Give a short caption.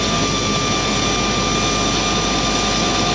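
Steady mechanical whir and hum of a 1960s mainframe's magnetic tape drive running.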